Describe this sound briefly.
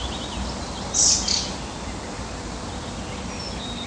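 Thrush nightingale singing.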